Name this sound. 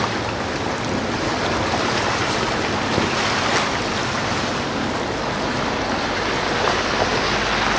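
sea waves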